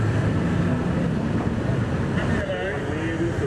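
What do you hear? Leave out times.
Busy street traffic: motor scooters and cars running and passing, with people talking in the background.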